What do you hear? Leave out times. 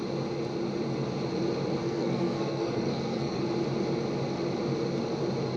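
Jet engines of a B-52 bomber heard from inside the aircraft: a steady, unchanging low drone.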